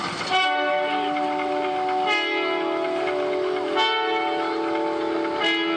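Clock chime bells striking four times, evenly spaced a little under two seconds apart. Each strike rings on and overlaps the next.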